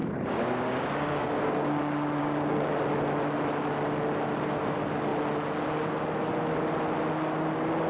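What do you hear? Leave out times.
Onboard sound of a radio-controlled model aeroplane in flight: a heavy rush of air over the microphone.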